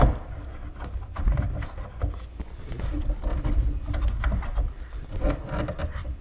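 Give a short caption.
A golf-cart wheel being worked onto a metal axle shaft through a plastic milk crate: irregular knocks, clicks and scraping of plastic against metal and plastic.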